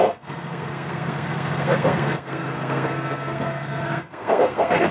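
Diesel railcar running along the line, heard from inside the car: a steady engine drone, with short louder bursts of running noise at the start and about a second before the end.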